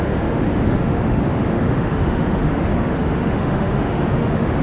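Steady rushing noise of wind on the microphone and surf, heaviest in the low end, with no distinct events.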